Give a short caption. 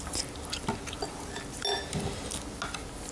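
Close-miked eating: irregular crunching bites and chewing.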